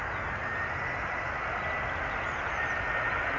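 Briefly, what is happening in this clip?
Jet airliner approaching to land.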